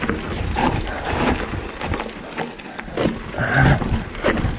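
Mountain bike descending rough dirt singletrack: wind rushing over the handlebar-mounted mic under a stream of rattles and knocks from the bike jolting over bumps. A short, louder burst of sound comes about three and a half seconds in.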